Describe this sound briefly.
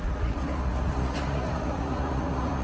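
Road traffic on a busy city avenue.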